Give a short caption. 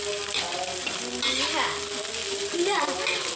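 Rice stir-frying in a metal wok: a steady sizzle under the scraping of a metal spatula against the pan, with about four sharp clinks as the spatula strikes the wok.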